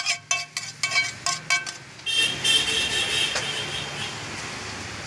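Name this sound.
cooking pan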